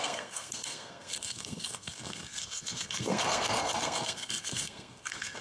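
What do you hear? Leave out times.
Toothbrush scrubbing a dirty brake caliper on a Can-Am Maverick X3, cleaning around where the caliper slides back in: bristles scraping on metal in short, irregular strokes with many small clicks.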